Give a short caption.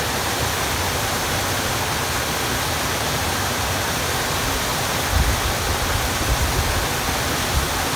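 Two-tiered mountain waterfall pouring steadily down a rock face: a constant, even hiss of falling water.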